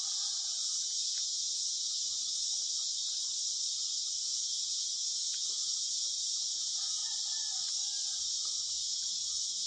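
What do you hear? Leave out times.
Steady, high-pitched chorus of insects.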